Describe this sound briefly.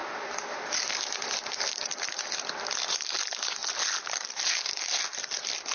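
Foil wrapper of a Panini Contenders hockey card pack being torn open and crinkled. A few light clicks come first.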